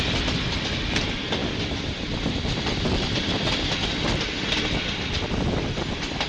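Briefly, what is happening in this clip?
PKP EP07 electric locomotive and a long train of passenger coaches rolling slowly past, steel wheels clattering and knocking over rail joints.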